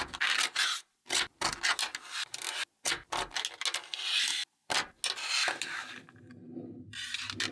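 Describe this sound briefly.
Small magnetic balls being handled: sharp clicks as slabs of balls snap together, with rubbing and scraping as they slide across the table.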